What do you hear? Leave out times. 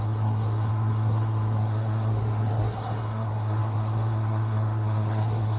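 Snowmobile engine running at a steady pace while riding, a constant low drone with a thin whine above it.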